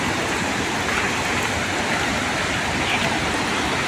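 Steady rushing roar of a waterfall running in full, muddy monsoon flow.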